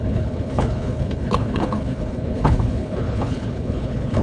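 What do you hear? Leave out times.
Scattered knocks and clinks of grocery items (bottles, jars, packages) being set down into a wire shopping cart at a checkout, over a steady store hum.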